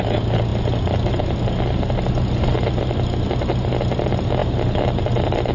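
Cessna 175's piston engine and propeller running steadily, heard from inside the cockpit.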